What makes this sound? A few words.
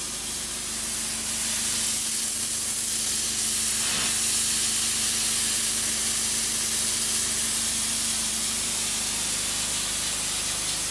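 steam cleaner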